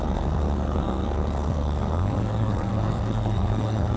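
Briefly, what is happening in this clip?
Car engine idling with a steady low hum, heard from inside the cabin through a dash camera's small microphone; the hum shifts pitch slightly a few times.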